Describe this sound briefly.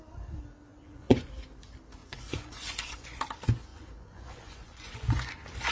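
A plastic bicycle helmet being handled and turned over: scattered knocks and clicks, with rubbing of its shell and straps.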